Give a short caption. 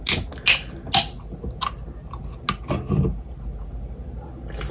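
Mouth sounds of someone sipping from a Red Bull can and swallowing.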